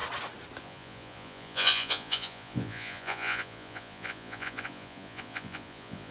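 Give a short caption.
A heated nakwha iron scraping and rubbing across hanji paper as it burns brush-like strokes.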